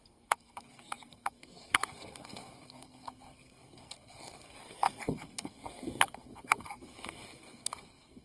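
Baitcasting rod and reel being cast and worked from a plastic kayak: sharp clicks and knocks of the reel and rod against the boat, with soft handling noise between.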